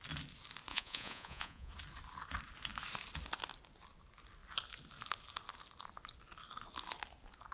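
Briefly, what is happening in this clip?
Freeze-dried strawberries being bitten and chewed: dry, brittle crunching in irregular clusters of crackles.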